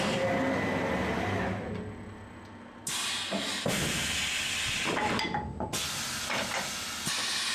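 GH-Tec Challenge 2000 automatic CNC wood copying lathe cutting a wooden spindle, a steady hiss-like cutting noise. It fades out about one and a half seconds in and cuts back in sharply a second later. Several sharp knocks follow in the second half.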